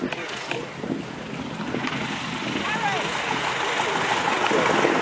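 Light high-wing aircraft landing on a grass strip: a noisy rush of engine, propeller and wind that builds over the last few seconds as it rolls past.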